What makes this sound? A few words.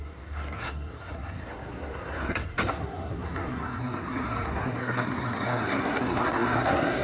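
skateboard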